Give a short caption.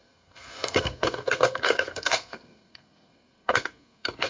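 Small button-cell batteries and the plastic battery compartment of a handheld toy being handled.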